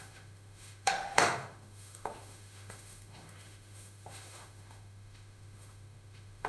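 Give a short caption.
A metal spoon clinking and scraping against a pan and plate while sticky cooked banana mixture is scooped out: a few separate clinks.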